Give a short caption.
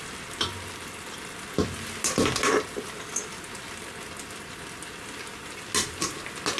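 A spoon scraping and tapping against a stainless-steel bowl as boiled basmati rice is scooped out and spread over the pot in layers for a biryani.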